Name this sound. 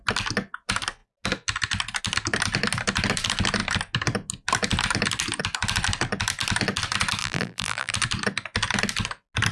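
mechanical keyboard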